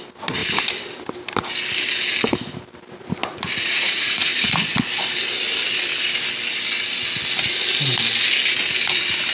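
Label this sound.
kittens playing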